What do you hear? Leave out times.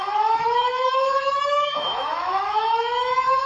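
Fire alarm voice-evacuation speakers on a Simplex 4100ES system sounding the whoop tone.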